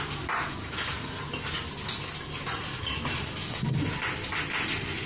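Recording device being handled and repositioned: scattered light clicks and knocks, with a dull thump about four seconds in.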